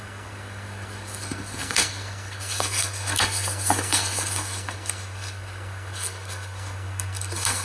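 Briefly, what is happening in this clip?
Paper pages of a booklet manual being handled and turned.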